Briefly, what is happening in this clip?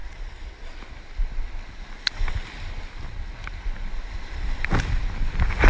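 River water rushing and splashing around an inflatable kayak, with wind buffeting the microphone. A few sharp knocks stand out.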